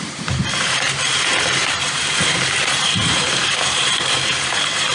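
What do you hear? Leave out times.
Pasta machine's noodle-cutting rollers turning as sheets of egg-noodle dough are fed through: three bouts of mechanical running with quick clicks, separated by short pauses. A faint low hum lies underneath.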